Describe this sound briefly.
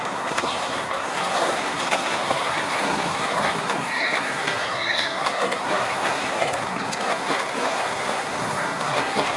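Steady splashing and churning of pool water from a swimmer kicking and pulling one arm at a time while holding a kickboard.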